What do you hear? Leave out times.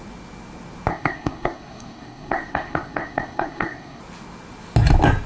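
Raw chicken breast slices being pulled apart and laid into a pot of cubed tofu: a run of sharp sticky clicks, about ten in two quick runs.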